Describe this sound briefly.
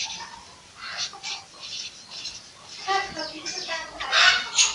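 Felt-tip marker writing on paper, heard faintly as a series of short scratchy strokes.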